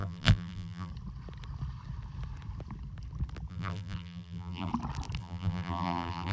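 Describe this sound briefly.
Lake water heard through a submerged camera.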